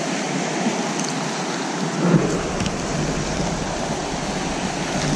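Creek water rushing steadily over a shallow rocky riffle, with a few faint clicks.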